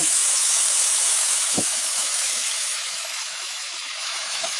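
Bok choy and thin-sliced beef sizzling in hot oil in a wok as they are stir-fried. The hiss is steady and eases slightly about two and a half seconds in, with one brief knock about one and a half seconds in.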